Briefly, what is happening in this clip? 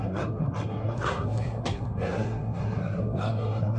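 A man panting hard between burpee reps, breathing heavily and unevenly, over a steady low hum.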